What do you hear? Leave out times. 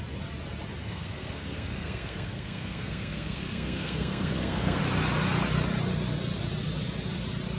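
A motor vehicle passing.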